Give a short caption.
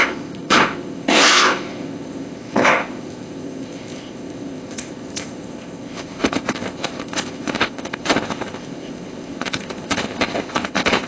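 Chef's knife mincing fresh rosemary and thyme on a plastic cutting board: quick light taps of the blade, broken by several longer, louder strokes as the blade scrapes flat across the board.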